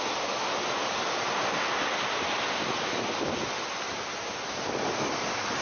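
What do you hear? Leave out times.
Big surf breaking, a steady rush of waves and whitewater that swells and eases, with wind noise on the microphone.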